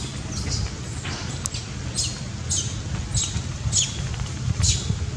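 A series of short, high, downward-sweeping animal chirps, roughly one every half second from about two seconds in, over a steady low rumble.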